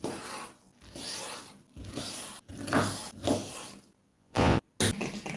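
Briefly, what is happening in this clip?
A series of close-up kitchen preparation sounds, each a short stroke, scrape or knock with brief gaps between.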